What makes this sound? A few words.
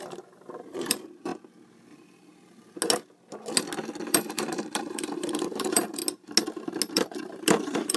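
spinning top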